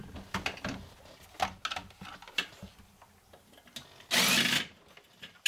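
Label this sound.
drill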